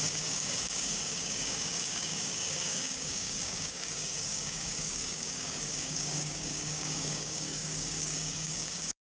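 Chopped vegetables sizzling in oil in a frying pan, a steady high hiss. It drops slightly about four seconds in and cuts off suddenly near the end.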